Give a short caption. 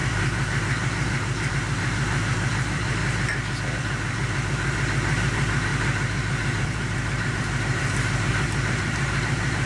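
A machine running steadily: a continuous low drone with a fast, even pulse.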